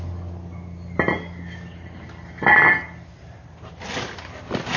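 Two metal clanks about a second and a half apart, the second much louder with a short ring, as a cast-iron brake rotor is handled and set down.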